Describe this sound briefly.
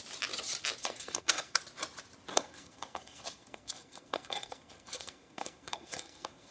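Printed cardstock being handled, folded and creased, with tabs pushed into place: clusters of crisp paper rustling and small clicks, broken by short pauses.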